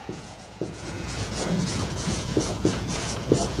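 Dry-erase marker writing on a whiteboard: a series of short, faint scratching strokes.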